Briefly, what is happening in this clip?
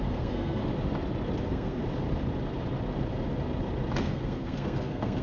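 Steady engine and road rumble of a car driving in city traffic, with a few short sharp clicks or knocks here and there.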